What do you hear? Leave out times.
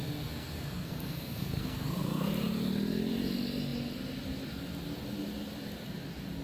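Road traffic: a steady low rumble of car engines.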